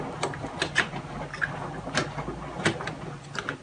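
Irregular small clicks and taps of a washing machine's control circuit board and its plastic mounting being handled and fitted into place, over a low steady hum.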